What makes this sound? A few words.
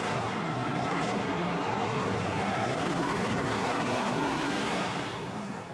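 race cars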